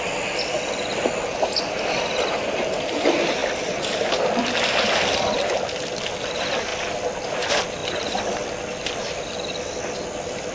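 Water splashing and trickling as African elephant calves drink at a waterhole, dipping their trunks in and drawing water up, over a steady hiss.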